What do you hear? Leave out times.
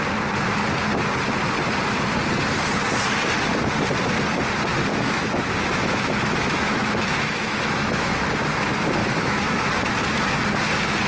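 Steady road noise of a car driving at highway speed, heard from inside the cabin: tyres on asphalt, engine and wind, with a constant low hum.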